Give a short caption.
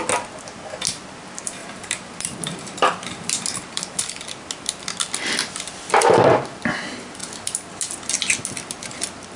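Pliers gripping and snipping nickel strips and wires off cylindrical 18650 lithium-ion cells: scattered metal clicks, snips and clinks as the cells are handled.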